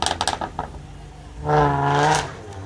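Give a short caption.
Car engines revving hard and accelerating away one after another, each rev a sharp rise in pitch, with a cluster of rapid revs early on and single blips later, over steady engine rumble.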